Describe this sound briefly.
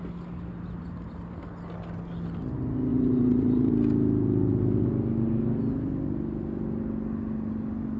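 Road traffic.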